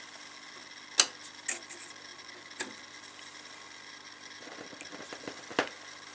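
Philips GA308 turntable tonearm being handled and lowered onto a spinning vinyl single: a few sharp clicks, the loudest about half a second in, then a click just before the end as the stylus sets down. A steady faint hum runs underneath.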